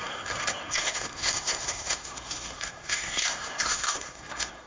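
Irregular crackling and light clicks of close-up hand handling while a fishing rod is tied down in a rod-building machine, with sharper clicks about one, three and a half and four and a half seconds in.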